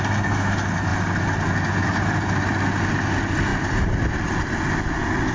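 World Ruilong rice combine harvester running steadily as it cuts and threshes rice: its engine hum and the whir of the cutting and threshing machinery.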